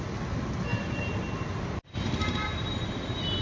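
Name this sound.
vehicle horn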